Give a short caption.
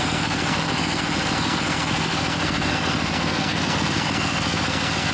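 Band sawmill running steadily, its blade cutting lengthwise through a gmelina (white teak) log, over the even drone of the mill's drive.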